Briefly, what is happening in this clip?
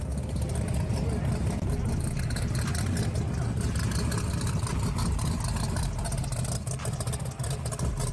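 Drag-race car engines idling loud.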